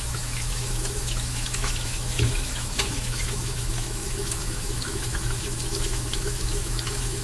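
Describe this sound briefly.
Bathroom sink faucet running steadily into the basin while hands are washed and lathered under the stream.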